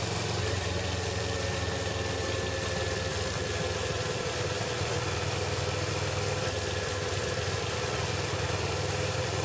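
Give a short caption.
Motorcycle engine running while riding at road speed, its pitch drifting gently up and down, under steady wind and road noise on the handlebar-mounted camera.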